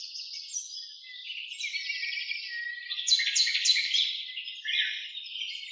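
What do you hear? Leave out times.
A dense chorus of many small songbirds, with overlapping chirps and trills and no pause.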